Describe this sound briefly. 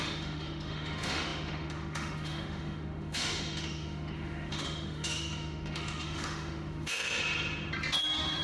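Metal knocks and clanks from work on a silo unloader's centre gearbox, each ringing and echoing off the concrete walls of the empty silo.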